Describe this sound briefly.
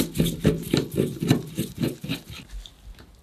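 A screwdriver bit turning rusted slotted screws out of a cast-iron bread slicer frame: scraping and creaking as the screws give, with quick runs of clicks in two longer stretches and scattered single clicks between them.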